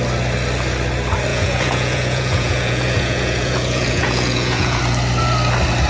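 An engine running steadily with a low hum, with a few faint clicks.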